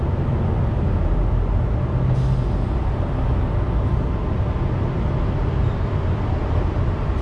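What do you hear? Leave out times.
Kumamoto city tram close by at the stop, its onboard equipment giving a continuous low rumble and hum with a faint steady tone that neither rises nor falls.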